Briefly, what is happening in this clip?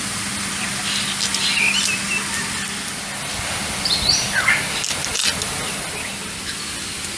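Birds calling in short chirps and whistles over a steady high-pitched hiss.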